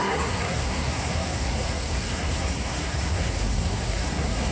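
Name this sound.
traffic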